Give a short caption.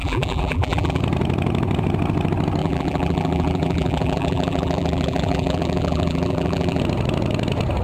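Harley-Davidson Shovelhead V-twin motorcycle engine running.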